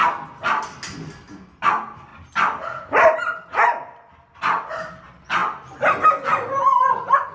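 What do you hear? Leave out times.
Puppies barking and yipping while they play-fight.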